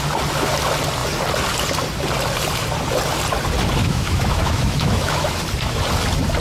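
Shallow tsunami floodwater sloshing and splashing around wading legs and feet, a steady watery hiss with many small splashes.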